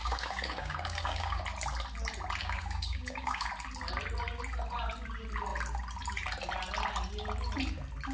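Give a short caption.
Running water, a steady rushing and splashing with faint gurgles, like a flowing stream.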